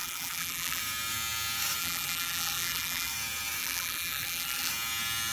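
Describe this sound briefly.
A Nova electric beard trimmer buzzing steadily as it is run along the jaw and neck, cutting the beard shorter.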